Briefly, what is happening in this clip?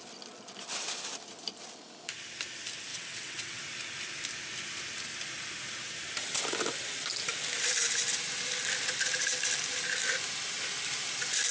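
Cooking in a kitchen.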